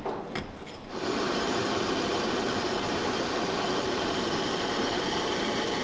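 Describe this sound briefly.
Handheld kitchen blowtorch flame with a steady hiss, caramelizing sugar sprinkled on halved bananas. A few sharp clicks come just before it starts.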